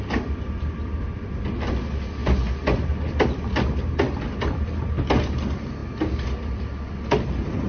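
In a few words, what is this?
garbage truck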